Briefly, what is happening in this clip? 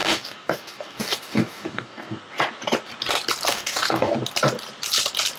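Foil trading-card pack wrapper being torn open and crinkled by hand.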